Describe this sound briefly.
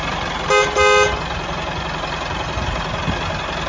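Tractor engine running steadily.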